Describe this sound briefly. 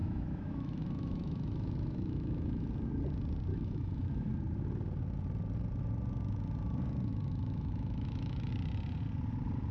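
Off-road bike engine running steadily while riding the trail.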